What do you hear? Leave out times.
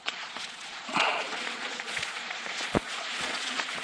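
Flying insects buzzing close around the microphone, over a low rustle, with a few faint clicks.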